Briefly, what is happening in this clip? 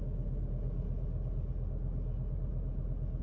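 Cabin noise of a Scania Citywide LFA articulated city bus under way: a steady low engine drone and road rumble with a faint steady whine.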